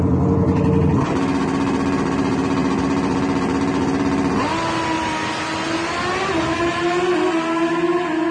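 Drag-racing motorcycle engine running hard at the starting line, then launching about four and a half seconds in and accelerating away down the strip, its pitch climbing in steps.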